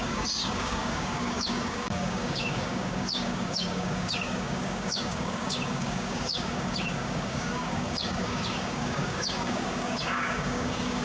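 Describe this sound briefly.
A bird chirping.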